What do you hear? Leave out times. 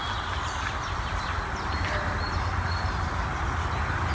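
Park ambience: birds calling faintly, crows among them, over a steady outdoor rumble of wind on the phone's microphone.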